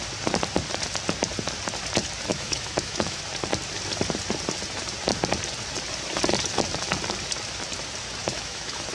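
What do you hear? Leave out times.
Rain falling on forest foliage: a steady hiss with many small drops hitting leaves and branches.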